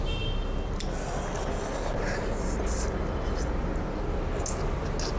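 Noodles being slurped and chewed straight from the plate, with several short slurps scattered over a steady low hum.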